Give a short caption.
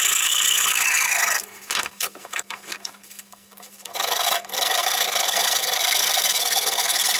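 Hand saw cutting into a wooden hatchet handle, a row of separate kerfs.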